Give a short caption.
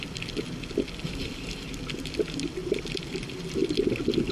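Scuba diver breathing through a regulator, heard underwater: long bubbling rumbles of exhaled air alternate with short hisses of inhalation, about three breaths. Scattered sharp clicks run through it.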